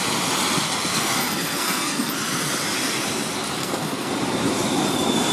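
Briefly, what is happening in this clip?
Tram wheels squealing on curved track, a thin high squeal that comes and goes, over a steady hiss of wet street traffic.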